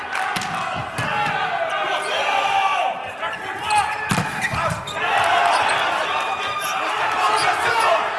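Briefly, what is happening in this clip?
Volleyball rally in a large, nearly empty indoor hall: repeated sharp smacks of the ball being served, dug, set and spiked, with players' shouts echoing between hits. It ends in excited shouting as a team celebrates winning the point.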